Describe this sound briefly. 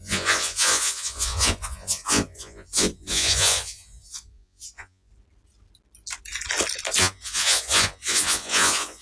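Glossy slime being squeezed, folded and poked by hand, giving runs of wet, sticky clicks and pops as air pockets burst.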